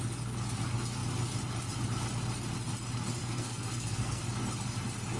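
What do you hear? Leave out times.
Motor-driven grain mill (molino) running steadily while grinding a wet mix of pumpkin seeds, maize, tomato, green chile and onion into paste: a loud, even hum with a gritty grinding noise.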